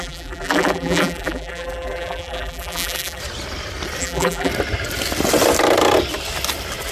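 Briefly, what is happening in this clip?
Traxxas TRX4 K10 RC crawler truck climbing over rocks: irregular knocks, clunks and clicks of its tyres and chassis on stone and small stones clattering.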